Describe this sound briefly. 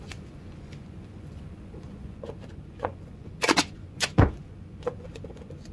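Adhesive tape being handled and torn into pieces on a workbench: a few scattered short crackles and clicks, with a couple of dull knocks against the bench.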